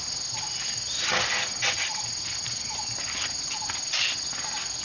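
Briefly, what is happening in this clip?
Steady high-pitched insect chorus, as of crickets or cicadas, carried on without a break. Scattered sharp knocks come over it now and then.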